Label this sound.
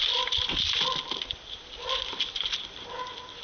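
squeaky toy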